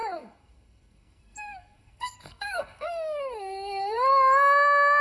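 Husky puppy howling: a howl that slides down and fades out just after the start, a few short yips about two seconds in, then a long howl from about three seconds in that dips in pitch, rises and holds.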